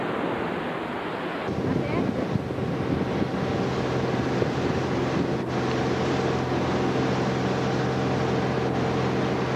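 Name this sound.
motorboat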